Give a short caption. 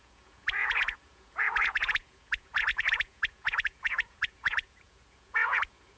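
Common quail calling over and over: sharp, clipped notes in quick groups of two and three, mixed with short, harsher raspy calls.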